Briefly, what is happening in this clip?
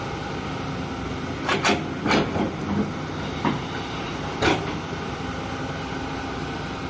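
Hyundai 220LC crawler excavator's diesel engine and hydraulics running under load while it digs, the engine pitch shifting as the arm works.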